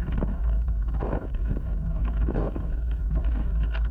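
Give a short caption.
Mountain bike ridden over a dirt singletrack, heard from the rider's mounted camera. A steady low rumble runs throughout, with frequent short rattles and knocks as the bike goes over bumps.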